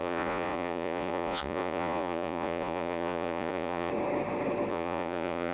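Steady hum and hiss of background noise, like a fan or appliance running, with a single sharp click about one and a half seconds in.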